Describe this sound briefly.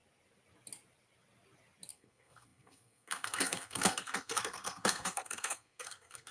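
Typing on a computer keyboard: a few separate clicks.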